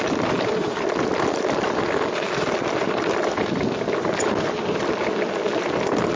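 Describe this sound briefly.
Downhill mountain bike ridden fast over a rough dirt and gravel trail, heard up close: a steady rattling crunch of tyres on loose ground, with many sharp knocks as the bike hits bumps and stones.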